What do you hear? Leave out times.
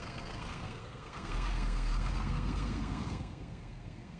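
City bus engine running as the bus pulls away close by.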